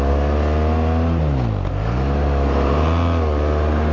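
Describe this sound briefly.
Motorcycle engine, its pitch climbing and dropping several times as it accelerates and slows.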